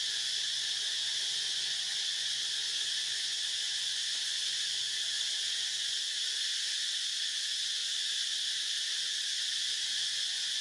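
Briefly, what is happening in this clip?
Insects droning in chorus: a continuous, even, high-pitched buzz with no breaks.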